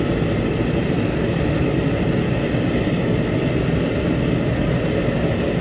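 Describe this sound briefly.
Steady, loud roar of a commercial gas wok burner and kitchen extraction, with water boiling in the wok.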